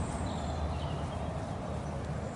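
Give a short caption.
Open-field ambience.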